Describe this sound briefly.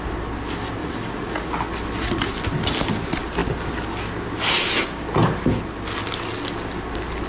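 Unboxing handling noise: plastic bags crinkling and rustling, with cardboard and foam packaging scraping, over a steady low hum.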